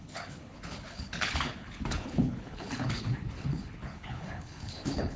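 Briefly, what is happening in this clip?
Australian cattle dogs, a blue heeler puppy among them, vocalising in rough play: whines and yips.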